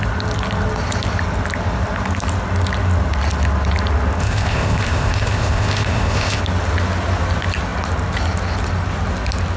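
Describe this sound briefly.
Pekingese dog gnawing and chewing a hard chew stick: a steady run of small, irregular crunching clicks and mouth sounds, fairly faint.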